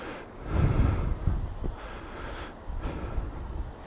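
A person breathing close to the microphone, two soft breaths, with a low wind rumble on the microphone about a second in.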